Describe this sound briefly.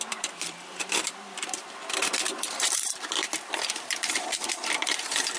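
Irregular clicks, taps and light metallic rattles as the plastic parts and sheet-metal chassis of a Sony DVP-NS530 DVD player are handled and pried apart.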